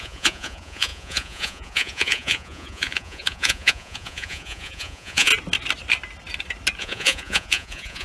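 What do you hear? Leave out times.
Thin titanium panels of an Ember Lit Fire Ant firebox clicking and clinking as the last panel is worked into the interlocking notches: irregular sharp metallic ticks, with a few louder clicks.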